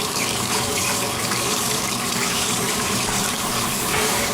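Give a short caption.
Water running steadily from a handheld shower head, spraying and splashing over a wet dog's coat and the bathtub as the dog is rinsed. The hiss holds even throughout.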